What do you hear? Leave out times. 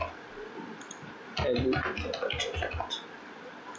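Computer keyboard being typed on: soft scattered key clicks.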